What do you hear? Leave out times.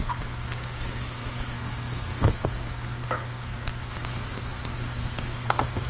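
A handful of short, sharp clicks from working a computer's mouse and keys, some in quick pairs, over a steady low hum.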